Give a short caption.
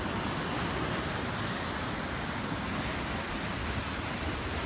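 Ocean surf breaking on rocks below a cliff, a steady wash of noise, with wind rumbling on the microphone.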